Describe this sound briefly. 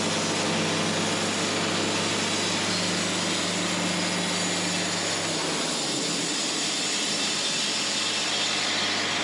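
Wood-Mizer LT70 bandsaw sawmill running and sawing a sassafras log: a loud, steady drone of the blade and machinery with a low hum underneath.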